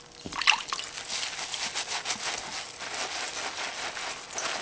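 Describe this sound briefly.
A wet mesh bath pouf squeezed and kneaded by hand in a bowl of soapy water: sloshing and dripping.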